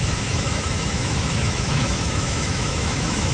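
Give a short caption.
Steady rush of a swollen, flooding river.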